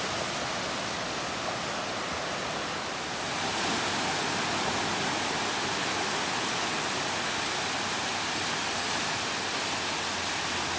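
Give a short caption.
Small ocean waves breaking and washing up a sandy beach.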